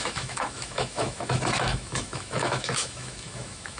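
Irregular run of light clicks, taps and rustles as small objects and cards on a cluttered craft desk are handled and moved about, loudest in the middle.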